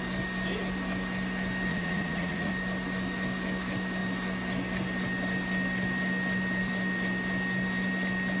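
Electric mixer running steadily at high speed, whipping cream into chantilly: an even motor hum with a thin high whine.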